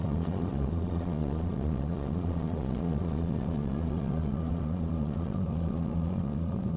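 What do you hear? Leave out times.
Cabin noise of a CRJ900 jet rolling out on the runway after touchdown: a steady rumble of wheels and rushing air with the hum of its General Electric CF34 turbofans.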